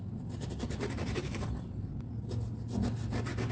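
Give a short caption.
A large kitchen knife slicing through a brinjal onto a wooden cutting board: repeated sawing strokes through the flesh, each ending in a light knock on the board.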